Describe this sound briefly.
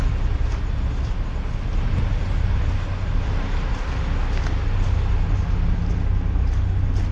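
Pickup truck engine idling, a steady low rumble.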